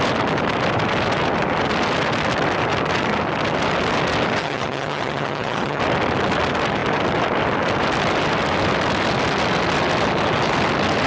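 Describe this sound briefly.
BMW motorcycle riding along a gravel road: a steady rush of wind on the camera microphone mixed with engine and tyre noise, with no change in pace.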